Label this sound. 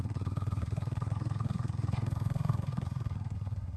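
motorcycle engine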